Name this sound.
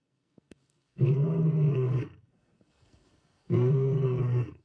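big cat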